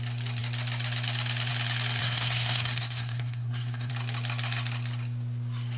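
Sewing machine stitching a seam through patchwork quilt fabric: a fast, even run of stitches lasting about three and a half seconds, then a shorter burst about three and a half seconds in.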